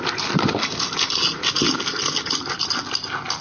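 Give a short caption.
Cats eating from ceramic bowls.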